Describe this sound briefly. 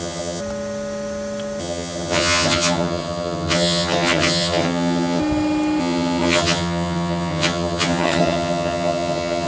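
Forklift hydraulic pump whining steadily while the Cascade paper roll clamp rotates.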